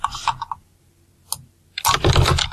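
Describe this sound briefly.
Typing on a computer keyboard.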